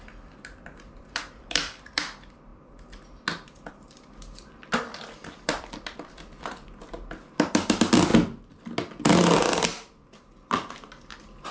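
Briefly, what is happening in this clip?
Plastic bucket and lid being handled and opened: a scatter of sharp plastic clicks, knocks and crinkles.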